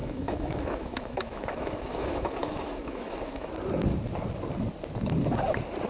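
Low wind rumble and rustling handling noise on a helmet-mounted camera, with two small sharp clicks of climbing gear early on and soft bumps a few seconds later.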